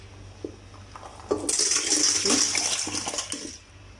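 Milk poured from a plastic container into an empty stainless steel bowl, splashing against the metal. It starts about one and a half seconds in and stops just before the end, after a few light knocks of the container against the bowl.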